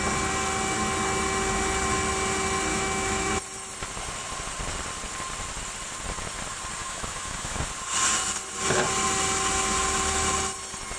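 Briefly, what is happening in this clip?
Large vertical band saw running and cutting small tazak logs into slabs, a steady whine over the rasp of the blade in the wood.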